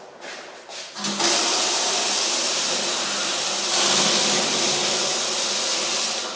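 Water running from a kitchen mixer tap into a stainless steel sink: a steady hiss that starts about a second in and fades out shortly before the end.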